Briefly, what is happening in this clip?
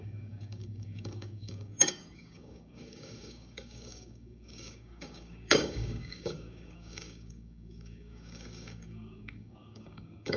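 A metal spoon clinking against the bowl and scraping through dry crunchy muesli, with about half a dozen sharp clinks spread through and light rustling between them.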